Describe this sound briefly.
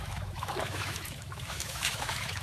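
Water trickling and sloshing as plastic-bottle fish traps are handled and emptied of water and fish into a wire-mesh basket, with light splashing and scattered small clicks and knocks.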